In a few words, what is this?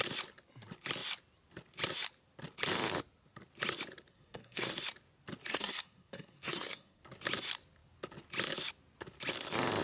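nitro engine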